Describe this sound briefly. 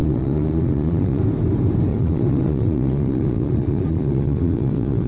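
Steady rumble of a car driving along a road, heard from inside the car: tyre and engine noise with no changes.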